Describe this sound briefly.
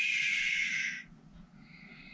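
A man breathing out hard through the teeth with a long hissing "shhh", the qigong healing sound for anger.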